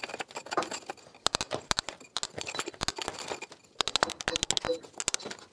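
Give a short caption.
Hammer striking a cold chisel in quick, irregular taps, chipping old lime-and-sand mortar out of a crack in a brick wall.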